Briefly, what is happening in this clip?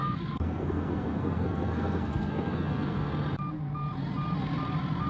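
Heavy diesel engine of a Shantui crawler bulldozer running under load while it pushes earth.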